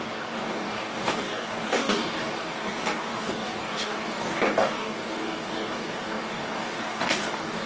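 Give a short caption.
Scattered clicks and knocks of a cupboard and containers being handled.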